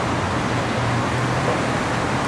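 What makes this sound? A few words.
traffic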